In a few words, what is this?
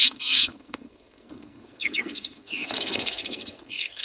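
bird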